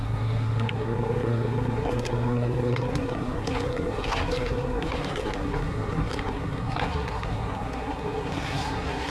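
An engine running steadily at an even pitch, with scattered light clicks and knocks over it.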